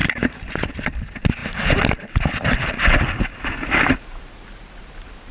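A rapid, irregular flurry of knocks and scuffs on a boat deck for about four and a half seconds, then it stops and only a low background remains.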